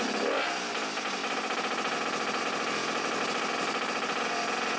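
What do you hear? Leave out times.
Small air-cooled two-stroke pocket-bike engine running steadily.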